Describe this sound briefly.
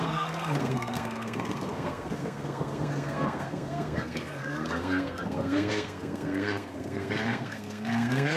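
Engine of a Peugeot 206 rally car, stranded off the road, running and revving, while several people shout over it.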